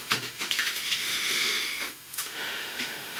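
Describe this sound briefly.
A deck of Dixit cards shuffled by hand: a rapid, irregular run of card clicks and flicks.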